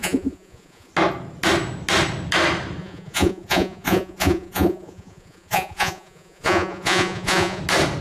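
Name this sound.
hammer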